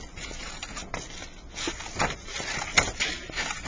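Scissors snipping short slits into construction paper, several crisp snips roughly a second apart.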